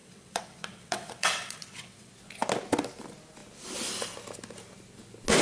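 Baked tart shells in foil cases being stacked into a clear plastic food container: light clicks and taps of foil and plastic, a short rustle, then one sharp, much louder plastic knock near the end as the container is handled.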